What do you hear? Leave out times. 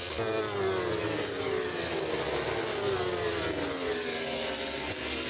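Several MotoGP racing motorcycles with 1000 cc four-cylinder engines at high revs going through a corner, their engines overlapping as the pitch repeatedly falls and rises again.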